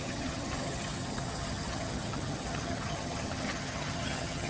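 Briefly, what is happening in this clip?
Radio-controlled speed boat's motor whining, its pitch rising and falling as it runs across the water, over a hiss of spray.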